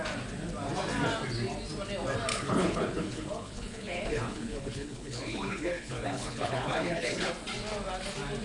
vienna, schidgasse, beizn - wien, schildgasse, beizn
cityscape vienna, recorded summer 2007, nearfield stereo recordings